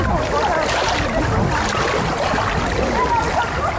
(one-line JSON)
{"title": "lippstadt, public swimming pool", "description": "walking across the area. water, children etc.\nrecorded june 23rd, 2008.\nproject: \"hasenbrot - a private sound diary\"", "latitude": "51.67", "longitude": "8.33", "altitude": "75", "timezone": "GMT+1"}